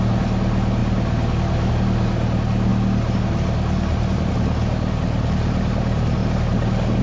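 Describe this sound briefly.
Cessna 172SP's four-cylinder Lycoming IO-360 engine and propeller running steadily at low taxi power, heard inside the cabin.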